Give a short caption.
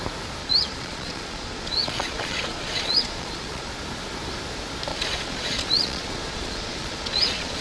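A small bird calling.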